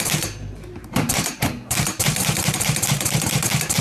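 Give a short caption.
Olivetti Lettera 32 manual portable typewriter being typed on: fast runs of key strikes broken by short pauses.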